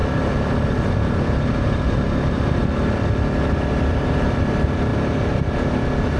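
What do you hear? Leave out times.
ATV engine running steadily as it rides along.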